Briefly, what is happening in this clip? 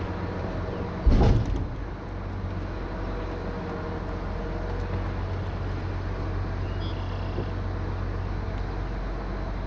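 Engine running steadily with a low hum.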